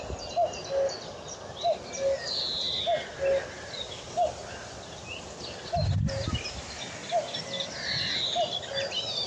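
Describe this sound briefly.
Birdsong from several birds.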